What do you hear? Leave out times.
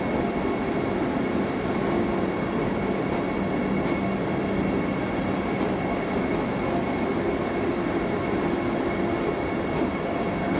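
Vande Bharat Express electric train set rolling slowly past along the platform. It makes a steady loud rumble with a constant hum and a higher whine, and scattered sharp clicks from the running gear.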